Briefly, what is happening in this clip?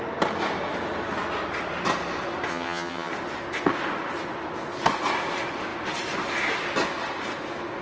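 Tennis rally on a clay court.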